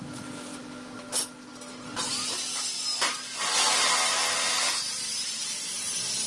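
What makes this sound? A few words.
power tool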